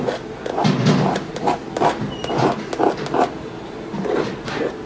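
A quick, irregular run of short scratchy strokes from a thin painting tool dragged through wet acrylic paint on a canvas textured with modeling paste.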